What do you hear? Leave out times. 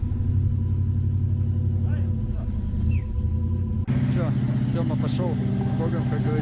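Truck engine running at low revs, its pitch shifting as it works through floodwater.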